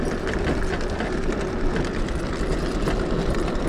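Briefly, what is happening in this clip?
XtremepowerUS electric drift trike rolling on asphalt: its electric motor hums over the rumble of its hard plastic rear wheels.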